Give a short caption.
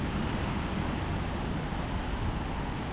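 Wind buffeting the microphone over small surf waves breaking and washing up a sandy beach.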